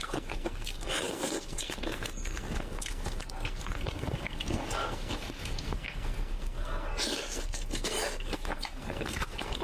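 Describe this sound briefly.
Close-miked eating sounds: chewing, dense mouth clicks and smacks as shrimp and quail eggs in chili sauce are eaten.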